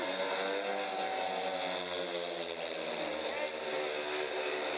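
Speedway motorcycles racing: several 500 cc single-cylinder methanol engines running hard together, their pitch rising and falling as the riders throttle through the track.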